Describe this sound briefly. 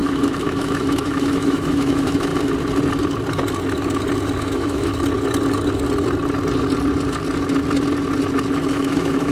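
Pedestal drill press motor running steadily with an even hum, its bit drilling holes in a blue plastic sheet.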